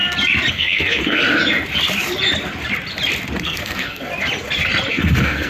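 A hand rustling and crackling through chopped maize silage and the plastic bag sheeting around it, with a dull bump near the end.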